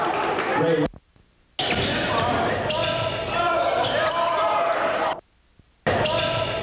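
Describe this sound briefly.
Live basketball game sound in a gymnasium: crowd voices and shouts with a basketball bouncing on the hardwood court.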